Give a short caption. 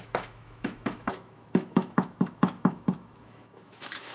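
Crusty baked bread being handled on a wooden surface: crinkling parchment paper.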